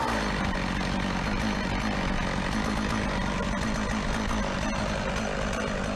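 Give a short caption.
Chainsaw on a chainsaw mill cutting lengthwise through a pine log at full throttle, its pitch wavering under load.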